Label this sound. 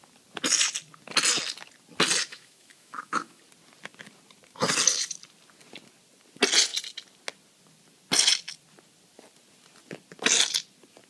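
plush toys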